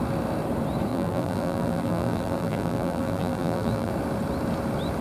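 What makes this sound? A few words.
outdoor ambience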